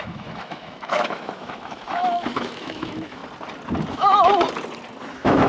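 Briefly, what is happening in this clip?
Mountain bike riding on a dry, rocky dirt trail: tyres rolling over gravel and the bike rattling.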